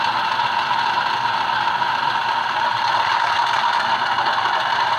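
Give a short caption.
Recorded Class 50 diesel sound from a model locomotive's DCC sound decoder, played through its small onboard speakers.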